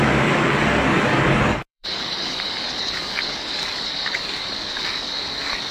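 A steady low hum of a room fan for about two seconds, then a sudden cut to a steady high, even drone of insects in the forest, with a few faint ticks.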